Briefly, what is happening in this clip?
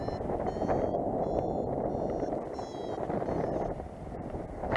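Wind rushing over the microphone in flight.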